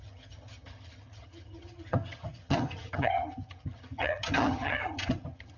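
Puppy giving a run of short, high yips and barks in the middle of the stretch, mixed with a few sharp knocks.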